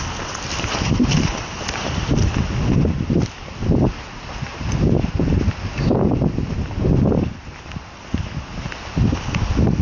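Footsteps on a concrete sidewalk, heard as low thuds about once a second, mixed with handling and wind noise on a hand-held camera's microphone.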